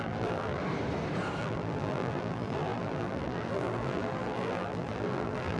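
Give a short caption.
Autorack freight cars rolling past on the track: a loud, steady noise of steel wheels running on the rails.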